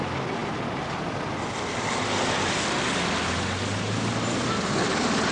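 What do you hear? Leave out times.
Steady rumble and hiss of motor vehicles, the low engine note shifting in pitch now and then.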